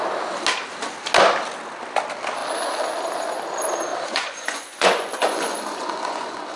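Skateboard rolling on concrete, its wheels hissing, with several sharp clacks of the board striking the ground; the loudest come about one and a half seconds in and again about five seconds in.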